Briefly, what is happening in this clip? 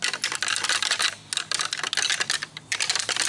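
A pair of deer rattling antlers being clashed and ground together by hand.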